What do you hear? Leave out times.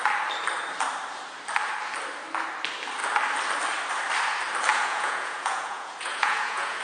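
Table tennis rallies.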